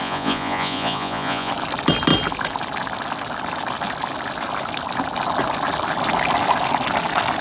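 Rice stuffing simmering in a stainless steel saucepan, the wet rice and broth bubbling and crackling steadily as a wooden spoon stirs through it; the water has not yet been absorbed and the rice is still only partly cooked. One sharp knock a little under two and a half seconds in.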